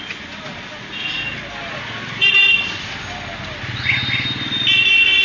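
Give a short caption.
Road traffic with vehicle horns tooting again and again.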